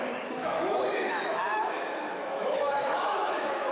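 Basketball bouncing on a gym floor among players' shouts and chatter, echoing in a large hall.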